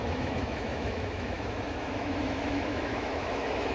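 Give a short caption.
A long freight train of open-top coal wagons rolling past.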